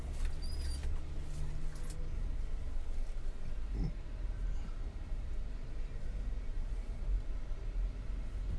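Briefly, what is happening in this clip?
A 4x4 creeping up a rough dirt trail in four-wheel low, heard from inside the cab: a steady low rumble of engine and drivetrain at low speed.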